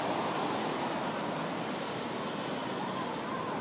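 Steady city street noise: a streetcar moving off along the track amid the even hum of road traffic.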